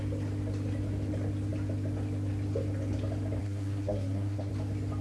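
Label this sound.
aquarium pump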